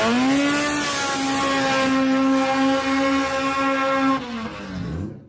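A car engine revving up, holding a steady high pitch for about three and a half seconds, then dropping in pitch and fading out near the end.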